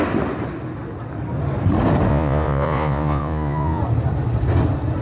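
A loud, sharp bang about one and a half seconds in, echoing, and a fainter bang near the end, over the rumble and voices of a crowd in the street.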